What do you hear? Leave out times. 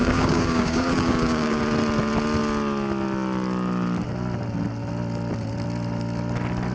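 Suzuki SV650's V-twin engine through an aftermarket Delkevic exhaust, heard on board at track speed with wind rush: the revs drop and climb several times.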